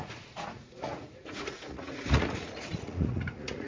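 Footsteps and a door being pushed open while walking through a corridor, a string of knocks with a loud thump about halfway through.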